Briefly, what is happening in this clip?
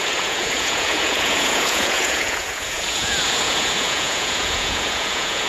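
Small waves breaking and washing up a sandy shore.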